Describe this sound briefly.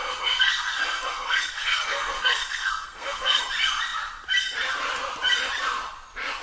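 Plain chachalaca calling.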